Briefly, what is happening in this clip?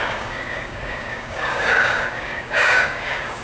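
A woman's heavy breathing under exertion.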